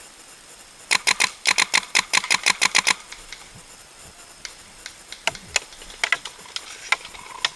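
Paintball marker firing a rapid string of about fifteen shots, roughly eight a second for two seconds. It is followed by half a dozen scattered single sharp cracks, the loudest about six seconds in.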